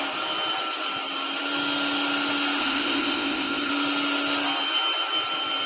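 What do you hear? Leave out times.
Double-blade sliding-table sawmill running loud, its circular blades ripping a timber beam that is fed through by hand: a steady high whine over loud sawing noise.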